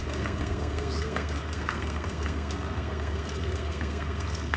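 Noodles sizzling in a frying pan as tongs toss them, with a few sharp clicks of the tongs against the pan. A steady low hum runs underneath.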